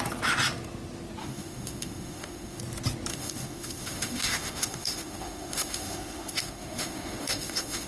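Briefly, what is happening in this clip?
Hard plastic pieces of a Lim Discrete Pyraminx twisty puzzle clicking and clacking as its pieces are turned by hand. The clicks are sharp and irregular.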